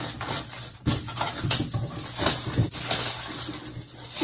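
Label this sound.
plastic wrap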